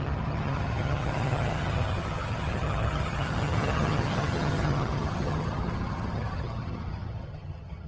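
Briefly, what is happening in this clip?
Heavy diesel engines running.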